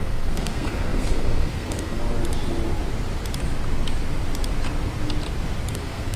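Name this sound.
computer mouse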